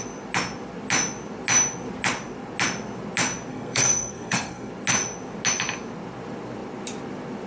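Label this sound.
hammer and anvil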